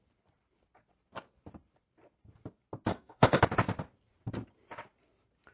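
A metal punch working the negative bullet pin out of a plastic EC5 connector housing on a wooden block: scattered sharp clicks and taps, with a quick rattling run of clicks about three and a half seconds in.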